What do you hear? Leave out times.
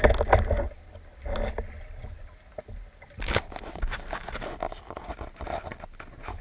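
Muffled underwater water movement and low rumble, heard through a waterproof camera housing on a speargun, swelling and fading as the diver moves, with a few sharp knocks.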